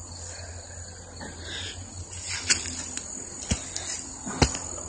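Footsteps on dry leaf litter and twigs, with a few sharp snaps and crunches through the second half, over a steady high insect buzz.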